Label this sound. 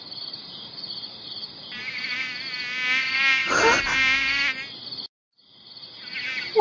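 mosquito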